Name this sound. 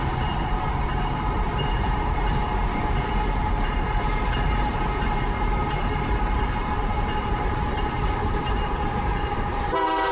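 train horn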